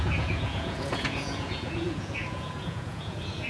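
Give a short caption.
Small birds chirping in short calls, with now and then a thin held whistle, over a low pulsing hum from an unseen motor.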